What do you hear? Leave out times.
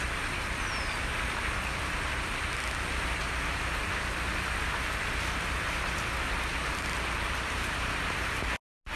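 Steady rain falling on wet ground and foliage, an even hiss.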